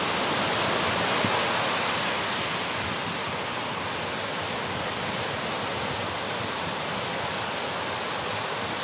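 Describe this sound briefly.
Ocean surf.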